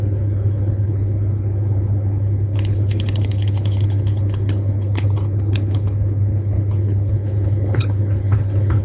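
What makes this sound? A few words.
mixing bowl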